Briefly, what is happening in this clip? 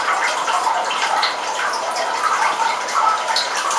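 Water dripping inside a planted terrarium, many small, irregular drops falling on wood and leaves from its rain or misting system, over a faint steady high tone.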